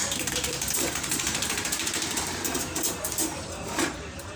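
Wire dog crate rattling: a fast, even run of metallic clicks lasting about three seconds, then dying away.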